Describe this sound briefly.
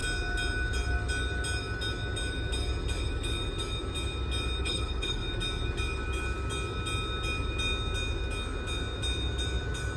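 Burlington E5A 'Silver Pilot' passenger diesel locomotive, with its twin EMD 567 V12 two-stroke engines, running as it rolls slowly past at close range: a steady low drone with a few thin, steady tones above it.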